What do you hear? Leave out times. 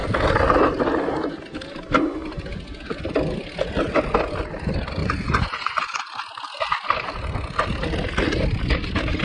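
Mountain bike being ridden along a trail: continuous tyre and ride noise that rises and falls.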